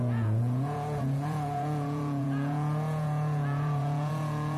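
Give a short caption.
Suzuki SJ-series (Jimny) 4x4's engine revved hard and held at high revs while the vehicle pulls under load up a muddy bank.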